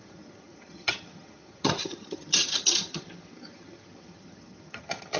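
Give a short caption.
Small laptop screws clicking and tapping as they are picked up and set into the screw holes of an Asus ROG laptop's bottom cover. The sharp clicks come in a few scattered groups.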